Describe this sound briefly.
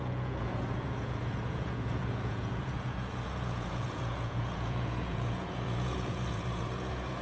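Kubota tractor's diesel engine running steadily under load as it pulls a sack-laden trailer through soft, muddy ground.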